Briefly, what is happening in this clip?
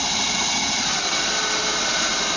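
Small CNC lathe taking heavy roughing cuts in a 2011 aluminium blank, spindle motor running steadily under load.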